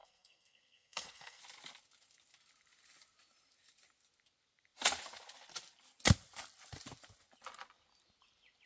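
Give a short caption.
Intermittent rustling in short bursts.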